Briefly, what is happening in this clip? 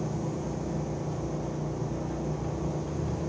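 Steady electric hum of a horizontal boring machine standing idle.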